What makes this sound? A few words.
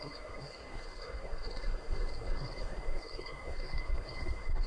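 cricket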